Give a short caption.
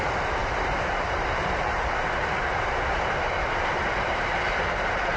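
Freight train wagons, refrigerated vans and container flats, rolling steadily past over a low concrete bridge: a continuous rumble and rush of steel wheels on rail.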